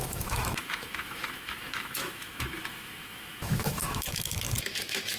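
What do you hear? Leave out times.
Light clicks and scrapes of a small screwdriver backing screws out of a camcorder's plastic housing, mixed with handling noise of the camera body.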